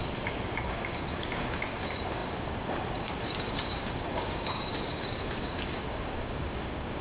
Neubau im Guting, Taipei, 20081212 Mittag